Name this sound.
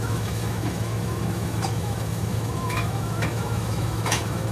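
spatula on griddle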